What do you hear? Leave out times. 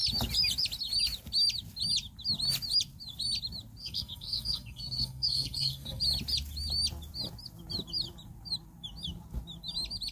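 Chicks peeping.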